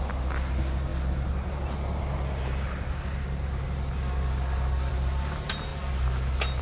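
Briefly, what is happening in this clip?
Heavy earthmoving machine's diesel engine running steadily with a deep, even drone.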